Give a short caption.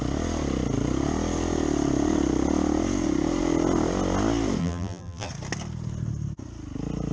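Dirt bike engine revving hard, its pitch rising and falling repeatedly as a bike climbs a steep dirt hill.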